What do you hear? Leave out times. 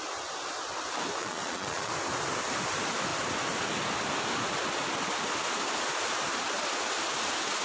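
Ocean surf breaking and washing up a sandy beach.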